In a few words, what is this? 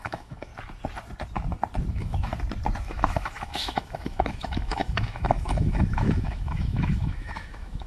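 horse hooves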